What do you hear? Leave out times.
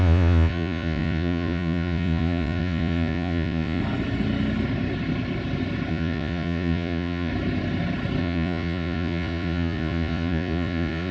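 Heavy truck's diesel engine running steadily.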